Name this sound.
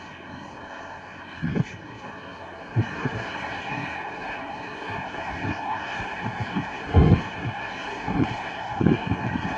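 tractor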